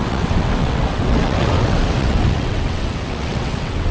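Sea surf breaking and washing against a rocky cliff shore below, with wind buffeting the microphone in a steady low rumble.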